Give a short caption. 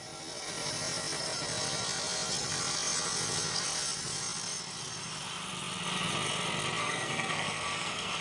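Engine of a walk-behind road-marking paint spray machine running steadily.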